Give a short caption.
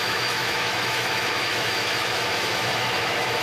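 Steady running noise of a moving vehicle pacing a freight train: road and wind rush blended with train noise, with several constant whining tones.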